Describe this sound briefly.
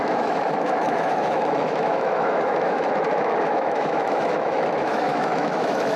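Gravity-driven luge cart rolling fast down a concrete track: a steady, unbroken rumbling rattle of its wheels on the surface.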